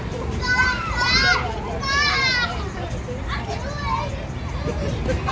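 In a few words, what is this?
children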